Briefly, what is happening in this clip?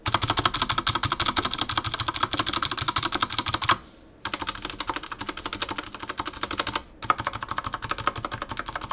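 Typing on an Epomaker AK61 60% mechanical keyboard with clicky Gateron Optical Blue switches: rapid, continuous key clicks, broken by about four short pauses.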